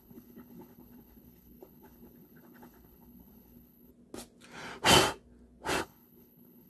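A coin scraping the coating off a lottery scratch-off ticket in quick small ticks. Then three short puffs of breath, the loudest about halfway through, blown across the ticket to clear the scratched-off flakes.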